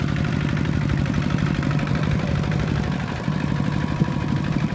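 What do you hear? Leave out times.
A two-wheel walking tractor's single-cylinder diesel engine runs steadily while the tractor churns through a flooded rice paddy on cage wheels.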